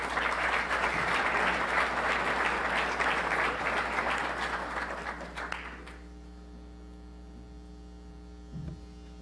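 Audience applauding, a dense clatter of many hands for about six seconds that fades out, leaving a quiet hall with a steady electrical hum.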